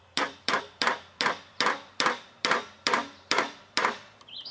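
Hammer blows driving a bearing off an air conditioner fan motor's shaft: about eleven sharp strikes at a steady two and a half a second, each with a short ring, stopping a little before the end.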